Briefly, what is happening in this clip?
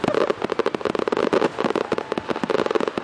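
Fireworks display: a rapid, unbroken barrage of bangs and crackling from many aerial shells bursting at once.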